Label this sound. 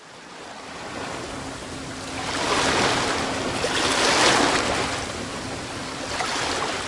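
sea waves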